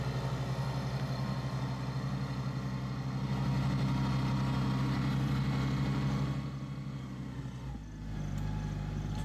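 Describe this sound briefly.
Farm tractor engine running under load while pulling a rotary tiller through soil.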